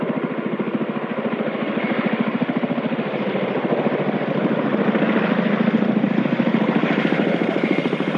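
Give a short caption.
Boeing CH-47 Chinook tandem-rotor helicopter flying low past, its rotors giving a fast, steady chop over turbine noise.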